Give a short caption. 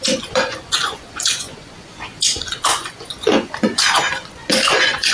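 Close-miked chewing of chicken biryani.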